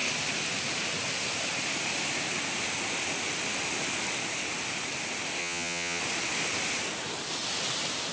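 Fast mountain stream rushing over rocks as whitewater, a steady, loud rush of water.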